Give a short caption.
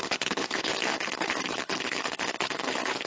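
A string of firecrackers going off: a dense, rapid run of loud cracks that starts suddenly.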